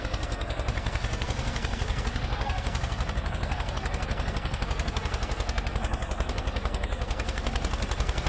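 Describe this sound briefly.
Tractor engine sound.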